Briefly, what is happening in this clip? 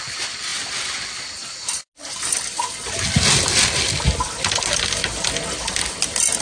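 Water trickling and sloshing.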